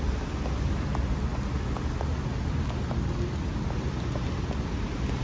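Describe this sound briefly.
Steady rain and city road traffic: tyres on the wet road and a low engine hum from slow-moving trucks and cars, with scattered small drips.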